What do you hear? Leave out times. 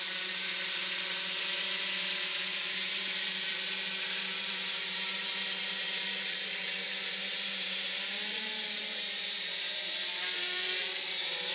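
Two electric multirotor drones hovering, their motors and propellers giving a steady buzzing whine of several stacked tones over a hiss.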